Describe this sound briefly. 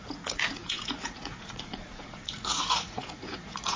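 Close-up chewing with a few crisp crunches from biting into a deep-fried biscuit.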